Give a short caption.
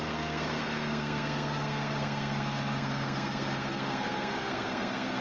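1970s Bobcat 610 skid steer's gas engine running after a hard cold start.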